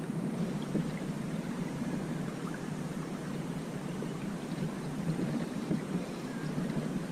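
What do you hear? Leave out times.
Water lapping and trickling against a fishing kayak's hull as it moves slowly across calm water, with a few light knocks on the boat.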